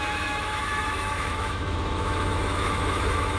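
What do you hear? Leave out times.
Electric tongue jack on an Airstream trailer running, a steady motor whine over a low hum, as it lowers the coupler onto the hitch ball.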